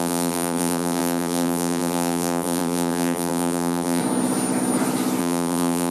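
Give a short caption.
Gas tankless water heater's burner running steadily with a low hum.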